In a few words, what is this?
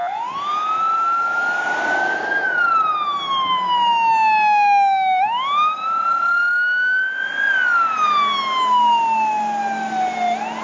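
siren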